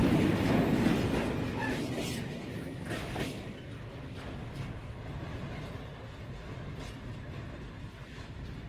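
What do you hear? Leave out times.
Freight train of Faccs hopper wagons rolling past, wheels rumbling and clattering on the rails.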